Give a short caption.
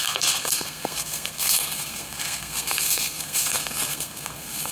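A square of origami paper being folded and creased by hand.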